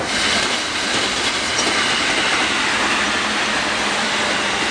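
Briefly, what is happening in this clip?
Electric multiple-unit passenger trains passing close by: wheels clattering over rail joints, with a steady whine.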